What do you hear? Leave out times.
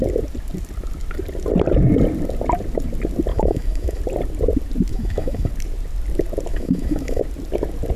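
Underwater water noise heard through a camera housing: uneven swishing and gurgling with a low rumble.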